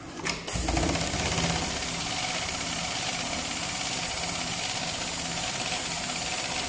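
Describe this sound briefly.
HighTex MLK500-2516ECO automatic pattern sewing machine stitching a dense bar-tack pattern through thick safety-harness webbing, running steadily.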